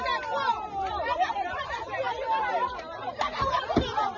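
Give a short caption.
A crowd of people shouting and crying out over one another in overlapping voices.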